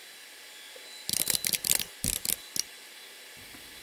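Computer keyboard typing: a quick run of separate key clicks lasting about a second and a half, starting just over a second in after near silence.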